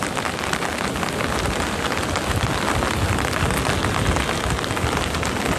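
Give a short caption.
Heavy rain pouring steadily, a dense hiss of rainfall with many sharp drop taps close by.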